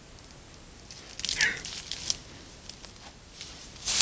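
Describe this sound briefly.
Roe deer moving through wet grass and mud close by: a handful of short scuffs and rustles from its hooves and body.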